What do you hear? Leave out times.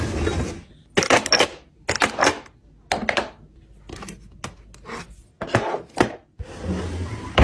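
Glass food containers and glass spice jars being handled and set down on kitchen counters: an irregular run of sharp clicks, taps and knocks.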